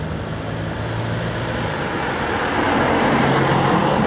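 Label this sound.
passing vehicle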